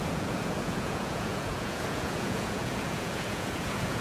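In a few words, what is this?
ocean waves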